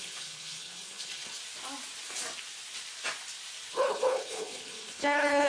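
Lamb ribs, green onion and onion sizzling on a hot cast-iron cauldron-lid griddle (sotttukkeong), a steady frying hiss with a few light clicks. Near the end a voice calls out a long held note over it.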